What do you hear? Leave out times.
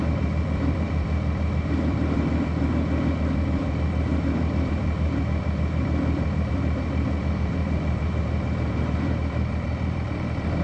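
Cummins ISC six-cylinder diesel engine of a 1999 Nova Bus RTS, heard from on board, running steadily at an unchanging engine speed with a faint steady high whine.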